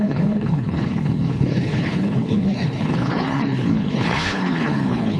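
A 200 cc four-stroke underbone drag-bike engine revved in short repeated blips through its racing exhaust while the bike stands still. Its pitch rises and falls about once or twice a second.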